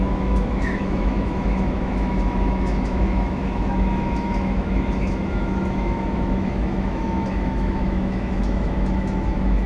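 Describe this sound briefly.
Comeng electric multiple unit heard from inside the carriage while running: a steady rumble and hum with a motor whine that falls slowly in pitch as the train loses speed, and occasional faint clicks.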